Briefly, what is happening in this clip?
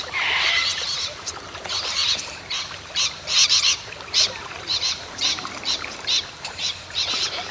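Wild birds calling outdoors: a couple of longer calls.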